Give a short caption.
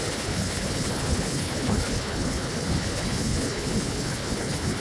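Steady rush of waterfall water flowing over rock, with an uneven low rumble underneath.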